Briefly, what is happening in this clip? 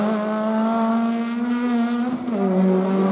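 A rally car's engine running hard at high revs as the car passes. The note climbs slowly.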